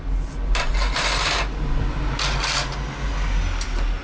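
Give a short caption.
Steel bicycle disc brake rotors clinking and scraping against each other as they are picked up and handled.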